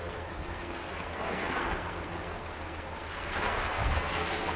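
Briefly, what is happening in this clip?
Small Baltic Sea waves lapping and washing over a pebble beach.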